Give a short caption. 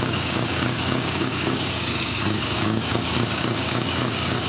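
Truck's diesel engine idling steadily, heard close to its side exhaust outlet.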